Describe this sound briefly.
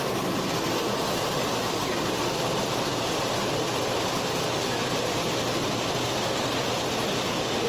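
Model trains running steadily along the tracks of a layout, under the steady murmur of a busy exhibition hall.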